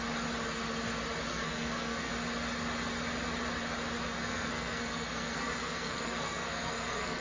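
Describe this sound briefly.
Diesel engine of a Caterpillar 319D tracked excavator running steadily while it digs, its pitch shifting a couple of times as the hydraulics take load.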